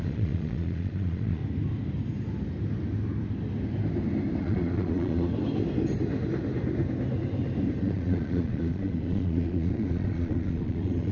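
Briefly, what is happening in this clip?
Double-stack intermodal well cars of a freight train rolling past on steel wheels.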